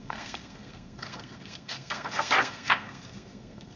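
Paper and cover rustling as a large hardcover picture book is lowered and its page turned: a string of short, soft rustles, loudest a little after two seconds in.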